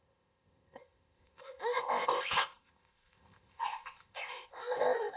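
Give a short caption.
Nine-month-old baby girl laughing in repeated fits.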